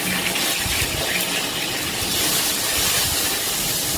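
Onions frying in hot oil in a kadai, a steady sizzling hiss.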